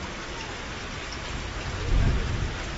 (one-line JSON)
{"title": "Köln, Maastrichter Str., backyard balcony - thunderstorm", "date": "2018-05-16 19:25:00", "description": "Köln, Maastrichter Str., backyard balcony, moderate thunderstorm in spring\n(Sony PCM D50, DPA4060)", "latitude": "50.94", "longitude": "6.93", "altitude": "57", "timezone": "Europe/Berlin"}